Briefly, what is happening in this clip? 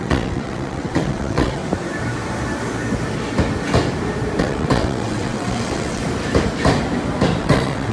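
Seibu 10000 series electric train pulling out and rolling past, its wheels clacking in quick pairs over the rail joints.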